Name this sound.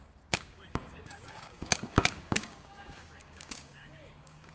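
paintball marker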